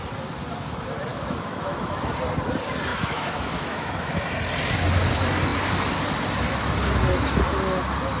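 A motor vehicle's engine noise building up from about three seconds in, with a low rumble growing over the last few seconds, as if a vehicle is drawing near.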